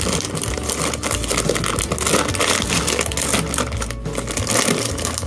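Glossy plastic blind-bag wrapper of a Batman Power Play game card pack being handled and pulled open by hand, crinkling in a dense run of crackles.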